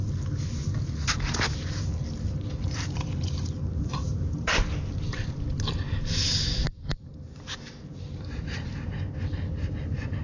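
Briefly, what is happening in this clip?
French bulldog dam panting steadily while her newborn puppies nurse, with small clicks and smacks of suckling.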